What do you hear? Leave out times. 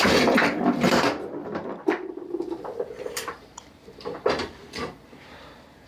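Foosball table in play: a series of sharp knocks and clatters from the rods and plastic figures striking the ball and the wooden cabinet.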